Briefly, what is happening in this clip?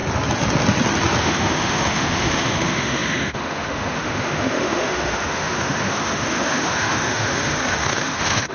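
Model trains running on the layout track: a steady whirring and rolling noise from the locomotive motors and the wheels on the rails. It jumps in loudness at several sudden cuts.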